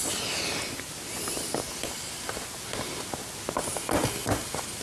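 Scattered light plastic clicks and taps as fasteners are worked into the plastic tabs of a motorcycle side fairing, with two louder clicks about four seconds in.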